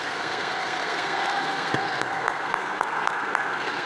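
Audience applauding: a steady spread of clapping from a room full of people. In the second half, six sharp, louder claps close to the microphone come in quick succession, about four a second.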